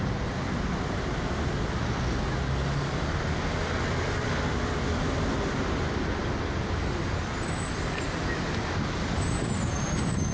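Steady city traffic noise: the continuous hum and rush of cars and buses on the surrounding streets.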